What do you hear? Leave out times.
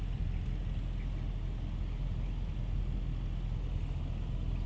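Range Rover Sport engine running at low revs as the SUV crawls in 4WD low range over a sand berm and down its face.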